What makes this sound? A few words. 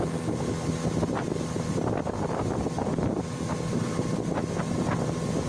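outboard motor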